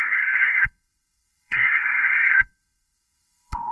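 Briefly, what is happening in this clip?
Emergency Alert System tones announcing an Emergency Action Notification.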